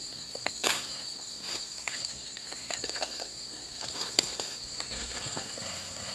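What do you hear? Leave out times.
Forest insects calling steadily, two high continuous tones.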